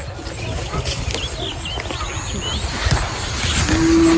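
A few faint high bird chirps, then near the end a long, steady call that dips in pitch as it stops.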